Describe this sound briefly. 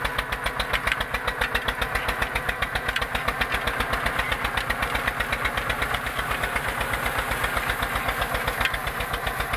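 Eicher 242 tractor's diesel engine running steadily with a fast, even chugging while pulling a 16-disc harrow.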